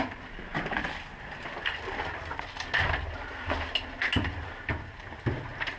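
Footsteps scuffing and crunching over a debris-strewn floor, heard as an irregular run of knocks and clicks, with one sharper knock a little after the middle.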